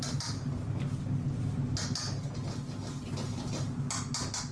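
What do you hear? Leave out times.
Commercial kitchen sounds: a steady low hum under repeated clatter of dishes, pots and utensils.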